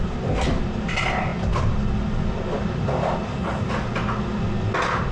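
Small hard metal objects clinking and rattling as they are handled, in a handful of short irregular clatters with the loudest about four and a half seconds in, over a steady low hum.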